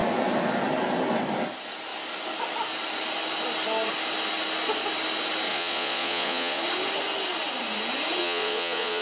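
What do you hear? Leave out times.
Homemade LPG-fired turbine jet engine built around a vacuum cleaner motor, running with a steady rush of air and burner flame.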